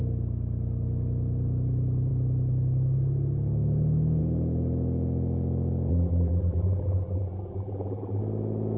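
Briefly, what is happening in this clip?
BMW 525i straight-six idling through its exhaust, a Jones turbine muffler with the resonator and middle muffler deleted, still warming up after a cold start. The idle pitch wavers and creeps slowly upward.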